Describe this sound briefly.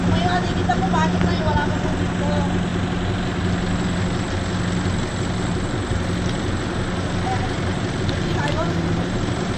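Steady low drone of engines idling, an even hum that holds without change, with scattered distant voices over it.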